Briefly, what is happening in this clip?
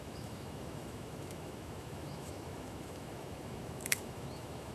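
Small twig fire burning under a canteen cup, giving a few sharp crackles over a quiet steady background.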